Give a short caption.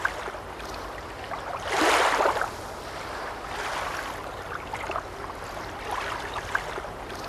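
Small waves lapping and washing against a rocky shoreline: a soft steady wash.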